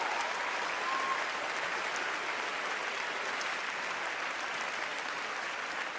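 Theatre audience applauding steadily, the clapping easing off near the end.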